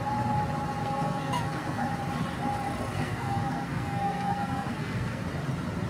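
Roadside traffic rumble, with a thin steady high tone held for about five seconds and stopping near the end.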